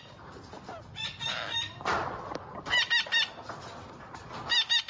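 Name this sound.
parrot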